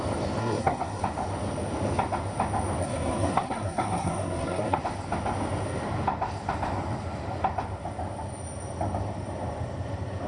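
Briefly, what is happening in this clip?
Trains moving through a station's track area: an E7 series shinkansen pulling out and a 415 series 800 EMU arriving, with a steady rumble and hiss and irregular clicks of wheels running over rail joints and points.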